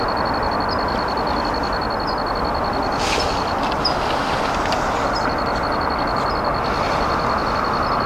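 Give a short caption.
Steady hum of distant road traffic.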